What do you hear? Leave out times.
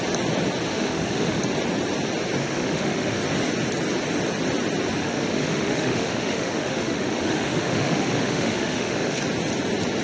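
A steady, even rushing noise that holds unchanged throughout, with a few faint ticks above it.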